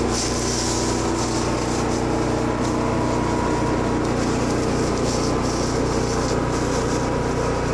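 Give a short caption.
Steady mechanical hum made of a low drone and several held tones, unchanging throughout.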